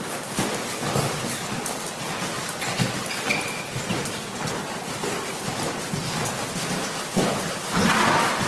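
Hoofbeats of a two-year-old colt cantering on the sand footing of an indoor riding arena. A loud rushing burst of noise comes near the end.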